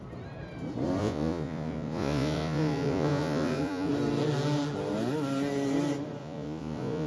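Several motoball motorcycles' engines running and revving together, their overlapping pitches rising and falling as the riders accelerate and slow.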